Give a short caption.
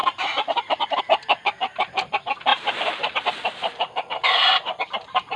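Hen clucking in a long, rapid run of repeated clucks, with a few louder calls among them. It is typical of a broody hen sitting on a clutch of eggs.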